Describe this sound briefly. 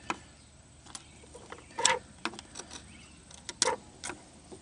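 Irregular small metal-on-plastic clicks and taps of a flathead screwdriver working at the plastic retaining clip of a transmission cooler line fitting on the radiator. Three sharper clicks stand out.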